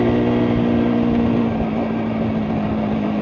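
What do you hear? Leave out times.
A 1973 Yamaha RD350's air-cooled two-stroke parallel-twin engine running at a steady road speed under the rider.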